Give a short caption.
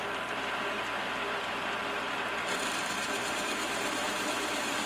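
Geared-head metal lathe running steadily with a constant gear whine as it turns a steel bar in the chuck.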